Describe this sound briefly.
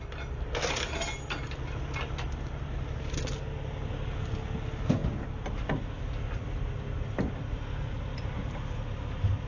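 Heavy truck engine idling steadily.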